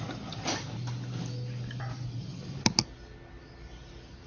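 Almond milk pouring from a carton over ice in a glass, then two sharp clicks in quick succession and a faint steady hum.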